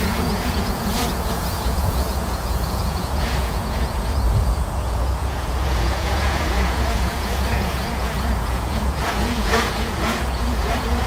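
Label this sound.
drone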